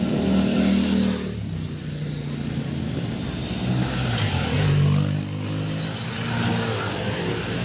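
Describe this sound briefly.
A stream of motorcycles and other motor vehicles passing close by, their engines revving and rising and falling in pitch one after another.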